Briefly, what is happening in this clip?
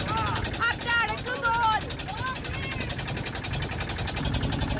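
Motorboat engine running steadily.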